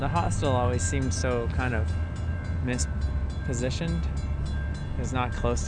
East Village, Calgary, AB, Canada - Hostel
This is my Village
Tomas Jonsson
8 April